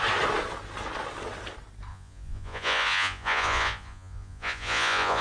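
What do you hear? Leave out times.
Cardboard box scraping and rustling along the floor in irregular spells, pushed by a cat walking with its head stuck inside it.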